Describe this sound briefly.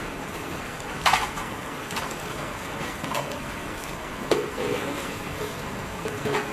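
Steady rain falling.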